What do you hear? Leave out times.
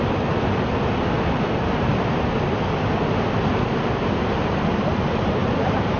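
Steady, loud rushing of a large two-tiered waterfall, about 50 m high, crashing down onto the rocks below.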